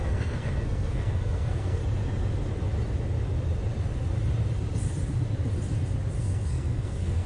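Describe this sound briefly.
Norfolk Southern intermodal freight train rolling past: a steady low rumble of cars and wheels on the rails.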